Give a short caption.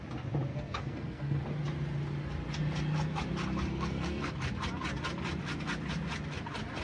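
Eggs being beaten with a wire whisk in a metal bowl.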